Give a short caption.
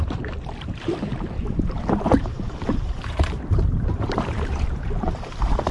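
Wind rumbling on the microphone and water slapping against the hull of a drifting jetski in a choppy sea.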